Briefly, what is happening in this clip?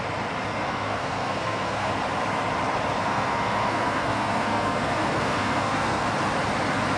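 Vehicle driving noise on a road: a steady rush of wind and road noise grows louder.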